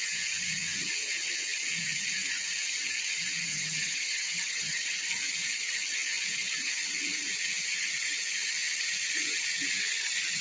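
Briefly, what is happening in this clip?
Hot cooking oil sizzling steadily around a whole chicken deep-frying in a pot.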